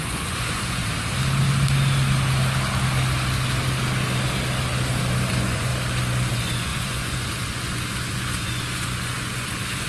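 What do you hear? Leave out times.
Meat sizzling on a portable tabletop grill, a steady frying hiss.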